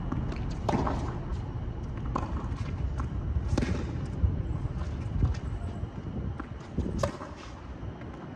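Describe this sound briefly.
Tennis ball being hit back and forth in a rally.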